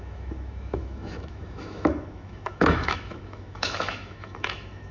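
Hard plastic planter wall panels clacking and rubbing against each other as they are handled and pressed into their slots: a few sharp clacks about two and three seconds in, the loudest near the middle, and a short scrape about four seconds in.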